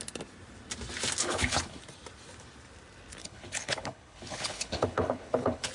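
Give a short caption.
Hands handling a paper booklet and small objects on a desk.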